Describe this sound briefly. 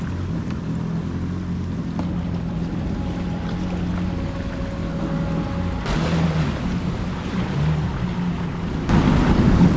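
Jet ski engine running at low, no-wake speed with water wash around the hull, a steady low drone.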